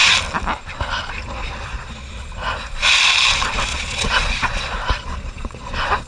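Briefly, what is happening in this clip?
Kayak paddle strokes.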